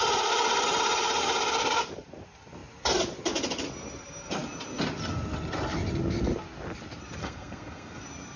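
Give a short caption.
Rear-loader garbage truck: the packer hydraulics whine with a steady tone while the blade cycles.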